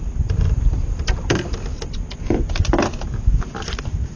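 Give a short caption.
Fishing tackle being handled on a small boat: irregular clicks and knocks of the rod, reel and jig against the hull, over a steady low rumble of wind on the microphone.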